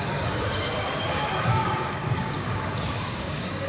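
A basketball bouncing on the court amid the steady mixed noise of a game in progress.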